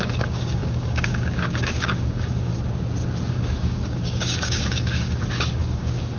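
Pages of a Bible being turned and handled: a few soft papery ticks and rustles, then a longer rustle about halfway through, over a steady low hum.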